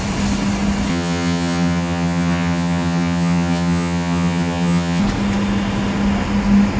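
Steady low hum of background room noise with a faint click about three seconds in.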